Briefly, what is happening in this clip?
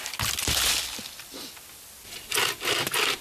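Dry dead wood being broken up for firewood.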